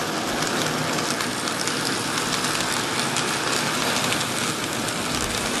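N scale model coal train rolling past on its track: a steady rattling run of the hopper cars' small wheels, with many quick ticks.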